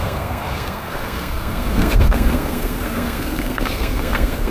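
Trek Rail electric mountain bike being ridden down a dirt trail: rolling tyre and trail noise with wind buffeting the action-camera microphone. A heavier thump comes about two seconds in, and a few sharp clicks near the end.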